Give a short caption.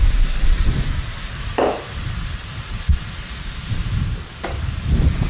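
Pork chunks and bell peppers sizzling steadily in a frying pan with salsa just poured over them, with a few brief knocks and clicks.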